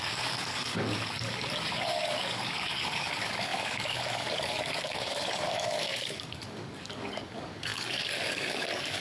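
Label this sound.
pouring water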